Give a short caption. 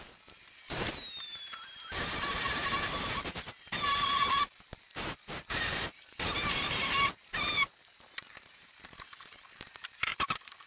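Construction work on a timber frame.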